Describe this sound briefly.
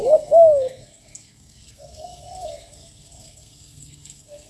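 Young spotted dove cooing continuously.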